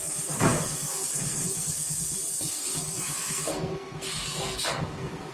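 AccTek AKM2130 automatic tool-change CNC router running, with a steady high hiss over a low machine hum. A short loud hiss comes about half a second in, the high hiss stops a little before four seconds in, and another short hiss follows near the end.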